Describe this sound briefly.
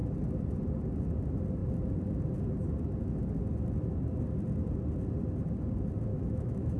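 Airbus A321 cabin noise during the climb: its CFM56 jet engines and the airflow over the fuselage make a steady, loud rumble heard from inside the cabin, with a thin steady tone running through it.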